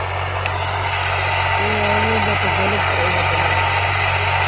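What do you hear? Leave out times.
Farm tractor engine running steadily under load while pulling a disc harrow through field stubble. It grows steadily louder as the tractor approaches.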